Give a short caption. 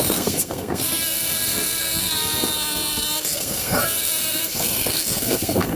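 Bosch rotary hammer with a half-inch SDS bit drilling into a concrete foundation, a steady buzzing hammer drone.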